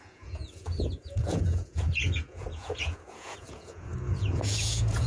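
Young chickens clucking in short, scattered calls, mixed with knocks. A low rumble comes in about three and a half seconds in.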